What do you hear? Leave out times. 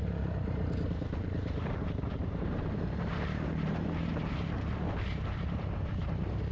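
Dirt bike engine running under load as it is ridden.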